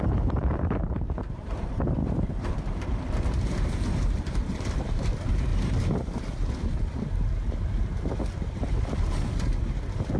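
Heavy wind buffeting on the microphone over a low, steady rumble of a vehicle driving across rough ground, with scattered crackles and knocks.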